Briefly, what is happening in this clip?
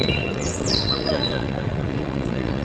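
Small birds chirping over a steady hum of park background noise.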